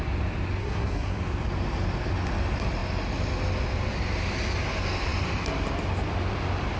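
Steady low rumble of a docked ship's machinery running, with two short sharp clicks about two and a half and five and a half seconds in.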